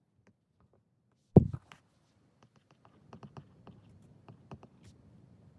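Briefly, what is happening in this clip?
Apple Pencil tip tapping and clicking on an iPad's glass screen in short, irregular light taps.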